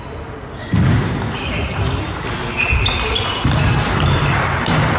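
Table tennis players moving about between points: scattered footsteps and thumps with a few short shoe squeaks on the court floor, and faint voices in the hall.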